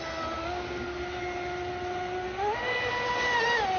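Traxxas Spartan RC speedboat's brushless electric motor whining at speed. Its pitch drops at the start, holds steady, rises about two and a half seconds in, then drops again near the end.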